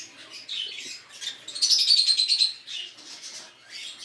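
Lovebirds calling in short high chirps, with a loud rapid buzzing chatter about two seconds in.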